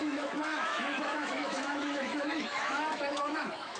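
A voice speaking loudly and without pause over the chatter of a crowd.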